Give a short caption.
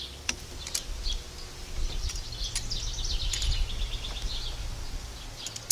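Small birds chirping, with scattered sharp clicks of plastic drip-irrigation fittings and a hole punch being worked on half-inch drip tubing.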